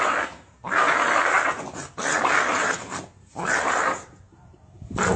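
A dog growling and snarling at its own front paw while guarding its food, in five rough bursts of about a second each with short pauses between. The last burst is lower and more drawn out.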